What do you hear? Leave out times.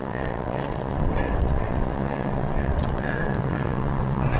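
Wind buffeting a body-mounted microphone, with scattered light metallic clicks of carabiners and quickdraws being handled on the rock.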